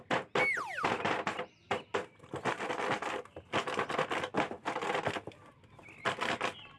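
Plastic shrink-wrap and a cardboard toy box crinkling and crackling as they are handled and turned over, in quick irregular runs of sharp crackles. A short falling tone sounds about half a second in.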